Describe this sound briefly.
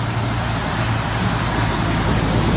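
Outdoor background sound: a steady low rumble like a running motor or distant traffic, under a steady high insect drone.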